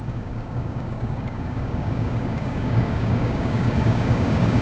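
2008 Cadillac CTS climate-control blower fan pushing air out of the dash vents, heard inside the cabin: a steady rush of air over a low hum that grows gradually louder.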